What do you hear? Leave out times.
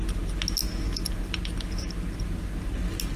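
Light metal clicks and ticks as a small adjustable wrench is fitted and settled onto the flat spot of a fountain pen's metal end.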